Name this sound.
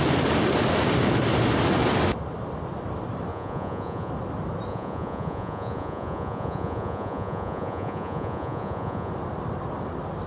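wind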